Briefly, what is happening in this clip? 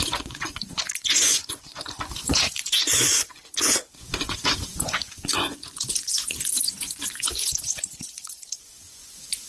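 Close-up wet eating sounds of spicy Korean noodles being slurped and chewed, with many irregular smacking clicks.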